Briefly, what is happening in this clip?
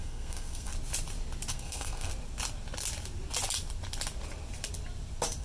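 A clear plastic sleeve crinkling and crackling as a stack of sticker sheets is slid into it and handled, in many short irregular crinkles.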